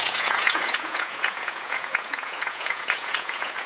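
Audience applauding: many people clapping at once, breaking out suddenly and carrying on steadily.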